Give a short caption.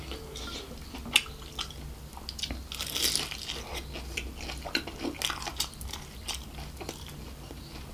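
Close-miked biting and chewing of KFC crispy fried chicken: irregular sharp crunches as the breaded coating breaks, over a steady low hum.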